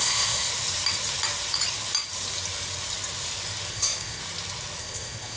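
Pounded chilli and garlic paste sizzling as it fries in hot oil, a steady hiss with a few sharp pops between one and two seconds in and another near four seconds.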